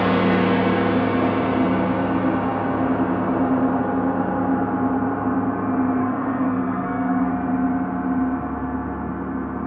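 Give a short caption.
Gongs played with soft mallets.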